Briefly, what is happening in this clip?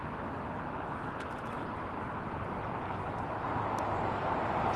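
Jet airliner engines running at the airport.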